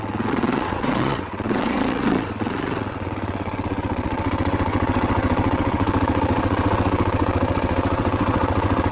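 KTM 530 EXC dirt bike's single-cylinder four-stroke engine revving unevenly for the first three seconds, with some clatter, then settling into a steady idle with fast, even firing pulses.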